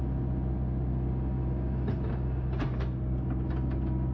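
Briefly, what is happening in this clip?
Diesel engine of a compact earthmoving machine running steadily while it works, with several clanks and knocks from the machine scattered through, in clusters.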